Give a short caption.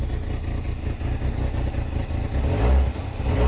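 Carbureted V8 with a Holley four-barrel carburetor running in a 1984 Corvette, revved by hand at the carburetor throttle.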